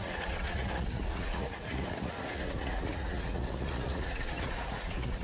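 Skis sliding over snow with wind rushing across the microphone: a steady rushing hiss over a low rumble.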